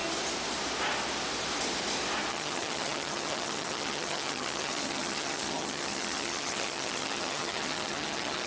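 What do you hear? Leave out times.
Heavy seas breaking and washing over the hull and deck of a jack-up drilling rig under tow: a loud, steady rush of surging water and spray.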